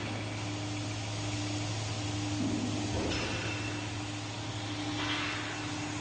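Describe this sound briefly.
Kotec plate beveling machine running: a steady mechanical drone with a low hum and a steady higher tone.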